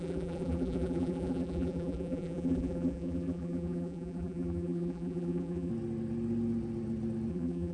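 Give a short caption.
Ducati Panigale V4 engine running through an SC Project S1 slip-on exhaust with mid-pipe, just after starting.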